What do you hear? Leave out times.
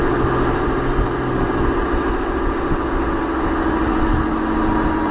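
Exhaust and rear-mounted flat-six engine of a 2006 Porsche 911 Carrera 4 cruising at steady highway speed. A continuous drone whose low note shifts a little now and then, over steady road and wind noise.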